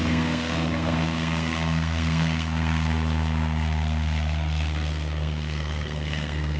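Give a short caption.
Cessna 172S Skyhawk SP's four-cylinder Lycoming engine and two-blade propeller at full takeoff power on the takeoff roll: a loud, steady propeller drone. It swells as the plane passes close by.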